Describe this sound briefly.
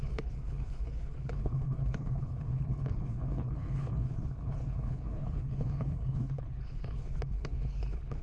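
Steady low rumble of wind and vibration on a moving action camera's microphone as it rides across a bumpy grass course, with the bike rattling over the ground.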